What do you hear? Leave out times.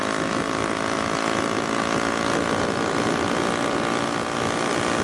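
VéloSoleX mopeds' small single-cylinder two-stroke engines running at a steady cruising speed, with a steady hum that wavers slightly in pitch.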